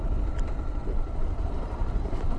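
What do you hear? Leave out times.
Motorcycle riding slowly, its engine running under a heavy, steady rumble of wind buffeting the rider's microphone.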